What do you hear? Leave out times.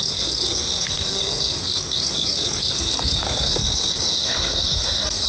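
A dense chorus of insects chirping at a high pitch in fast, even pulses, without a break.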